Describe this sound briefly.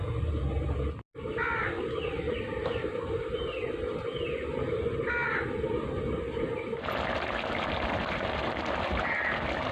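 Crows cawing a few times.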